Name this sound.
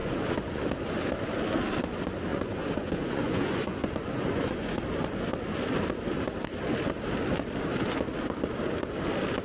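fireworks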